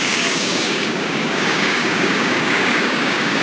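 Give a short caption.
A small waterfall pouring down a rock chute into a pool: a steady rush of water. Two or three sharp knocks.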